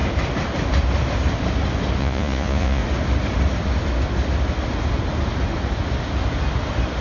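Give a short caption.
Freight train of autorack cars rolling past: a steady rumble of steel wheels on the rails, with no break.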